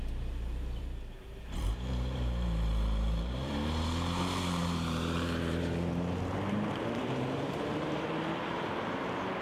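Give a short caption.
2013 Audi A4's 1.8-litre turbo four-cylinder heard at its exhaust tips, revved at standstill in about six quick blips that rise and fall.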